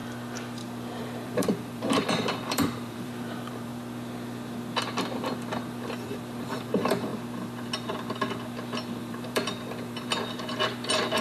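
Small metal clicks and clinks of a bolt, flat washer, lock washer and nut being fitted by hand to a steel nerf bar mounting bracket, in a few scattered clusters. A steady low hum runs underneath.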